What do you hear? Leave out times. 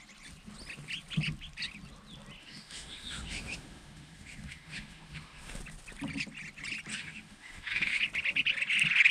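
A flock of crested finchbills calling and chattering.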